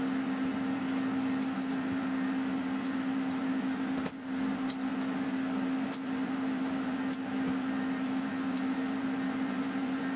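MIG welding on a steel engine-mount bracket: a steady electrical hum under an even hiss, with scattered sharp crackles.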